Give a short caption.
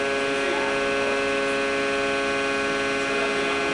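Large compression testing machine running with a steady hum of several fixed pitches, its loading head resting on a crushed concrete test column.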